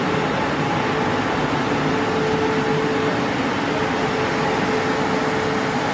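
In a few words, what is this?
machine hum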